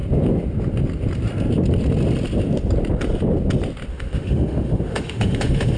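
Footsteps of a person walking over dry grass, heard from a camera worn on the body, with low rumble from movement and wind on the microphone. A run of sharp clicks comes near the end.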